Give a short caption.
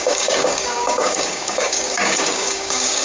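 Wooden spoon stirring and scraping a thick tomato-paste sauce in a metal pot.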